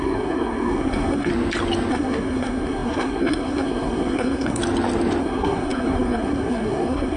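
A person chewing blanched angelica-tree shoots (dureup) dipped in red pepper sauce: faint, scattered crunching and mouth clicks over a steady low hum.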